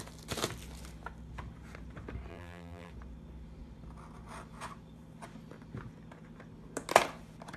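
Small cardboard trading-card box being worked open with a thin metal tool: scattered scratches and scrapes of metal and card, with one loud tearing sound a little past six and a half seconds in.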